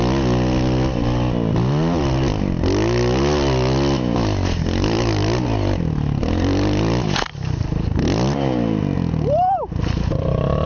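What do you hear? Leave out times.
Honda CRF 230F's single-cylinder four-stroke engine under way on a dirt trail, revs rising and falling over and over with throttle and gear changes.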